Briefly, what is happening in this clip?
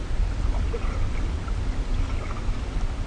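Canoe paddling: the paddle dipping and water splashing and lapping at the hull, over a steady low rumble.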